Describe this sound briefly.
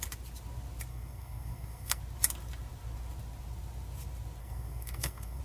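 Small sheet of origami paper being creased and pinched by hand: faint, scattered crisp crackles and rustles of folding paper.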